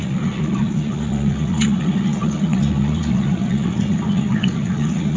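Aquarium water trickling and bubbling over the steady low hum of its pump, with one sharp click about one and a half seconds in.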